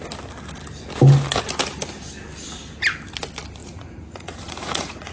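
Thin plastic cracker wrapper crinkling in scattered clicks and rustles as a cockatiel pecks and tugs at it. A loud knock comes about half a second in, and a short falling squeak about two and a half seconds in.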